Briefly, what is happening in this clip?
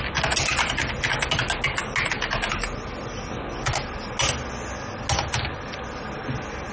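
Typing on a computer keyboard.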